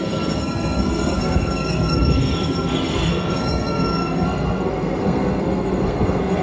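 MARTA heavy-rail train rumbling to a stop in an underground station, with a thin steady squeal over the rumble that stops about four and a half seconds in.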